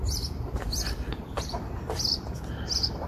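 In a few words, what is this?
bird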